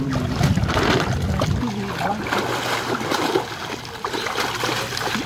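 Muddy water splashing and sloshing as a large fish is grabbed by hand in waist-deep water and thrashes at the surface, with scattered sharp splashes.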